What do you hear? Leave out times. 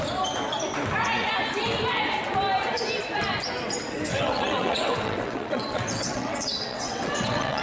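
A basketball dribbled on a hardwood gym floor, with indistinct shouting from players and spectators throughout, in a large gymnasium hall.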